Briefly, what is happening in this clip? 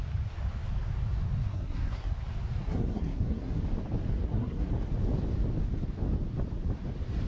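Wind buffeting the microphone over the rush of water along the hulls of an F-27 trimaran sailing at about eight knots; a loud, steady rumble with no engine running.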